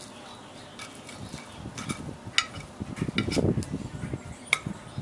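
A metal fork clinking and scraping against a plate as a piece of brisket is cut and picked up: a handful of sharp, short clinks spread over a few seconds, with duller low knocks and rustling among them.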